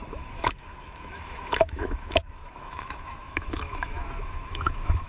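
Sea water sloshing and gurgling around an action camera held at the surface, with a low muffled rumble and a few sharp water clicks and splashes about a half, one and a half and two seconds in.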